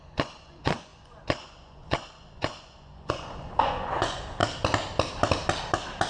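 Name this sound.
paintball marker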